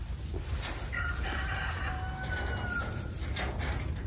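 A rooster crowing once, a single drawn-out call of about two seconds starting nearly a second in, over a steady low rumble.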